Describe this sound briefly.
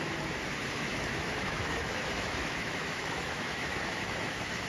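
Heavy rain falling steadily, with the faint engine notes of racing motorcycles on the wet circuit rising and falling a few times beneath it.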